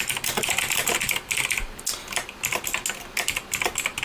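Fast typing on a computer keyboard: a quick run of key clicks with short pauses, as a line of code is entered.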